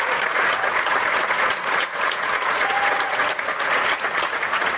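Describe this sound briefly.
Audience applauding, a dense crowd of hands clapping, with a few short calls over it.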